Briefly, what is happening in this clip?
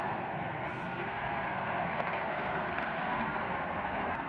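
Steady, loud jet noise from an F-35A Lightning II's single Pratt & Whitney F135 turbofan on the airfield.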